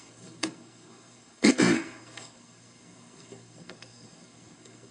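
Light clicks and taps of 3D-printed plastic parts and steel rods being handled during assembly. About one and a half seconds in there is one short, louder throat clearing.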